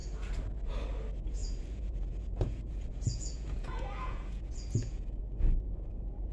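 Short, high bird chirps repeating every second or two, with a few sharp clicks and taps from hands handling small circuit boards and multimeter probes over a steady low hum.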